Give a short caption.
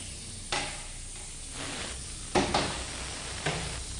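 A few sharp metallic clicks and knocks, about five in all and spaced irregularly, from a motorcycle's rear drum-brake arm and adjuster being handled. A steady hiss runs underneath.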